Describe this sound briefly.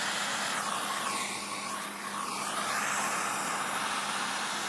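Handheld gas torch flame burning with a steady hiss as it melts scrap lead in a steel crucible.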